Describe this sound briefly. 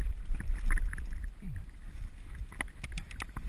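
Mountain bike riding down a rough dirt and stone trail: wind buffeting the microphone over the rumble of the tyres and the rattle and knocks of the bike on the uneven ground.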